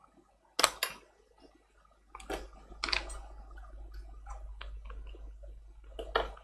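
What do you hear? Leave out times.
Hands working on the parts of a tablet.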